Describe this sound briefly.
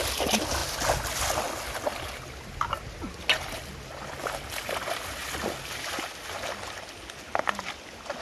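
Shallow river water splashing and sloshing as someone wades through it and dips their hands in, with scattered sharp splashes over the steady flow of the stream.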